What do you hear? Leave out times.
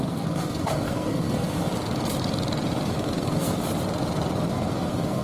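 Engines of outrigger fishing boats running steadily as a low drone, over the wash of waves.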